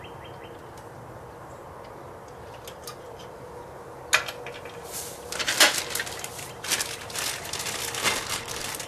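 A clear plastic bag crinkling as it is handled, starting about halfway through just after a single sharp click and going on in irregular crackles.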